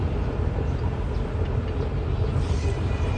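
Steady low background rumble, with a brief faint high hiss about two and a half seconds in.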